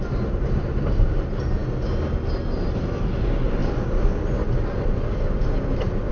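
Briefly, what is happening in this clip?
Car interior driving noise picked up by a dashcam's built-in microphone: a steady low rumble of road and engine noise at cruising speed, with a faint steady high whine.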